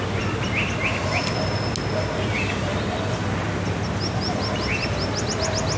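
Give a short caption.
Small birds chirping, with a few quick high trills, over a steady outdoor rush.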